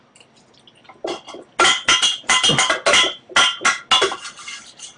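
Stainless-steel pot clattering and scraping as fingers dig macaroni and cheese out of it: a run of about a dozen sharp knocks and scrapes with a metallic ring, starting about a second in.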